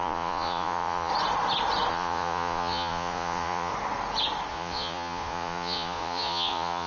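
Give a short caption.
Garden ambience.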